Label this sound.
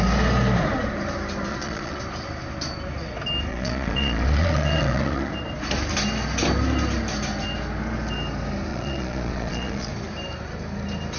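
forklift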